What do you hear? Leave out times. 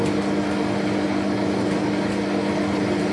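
Samsung WW90 front-loading washing machine turning its sudsy laundry in the drum during the pre-wash: a steady motor hum with two low tones, and a few faint clicks as the load and water move.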